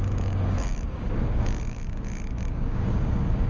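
Steady rushing noise of a fast river current, with a low rumble that drops away about a second in.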